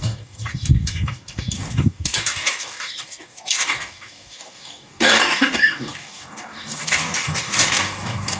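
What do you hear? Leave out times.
Hand pruning shears snipping dormant grapevine canes in sharp clicks.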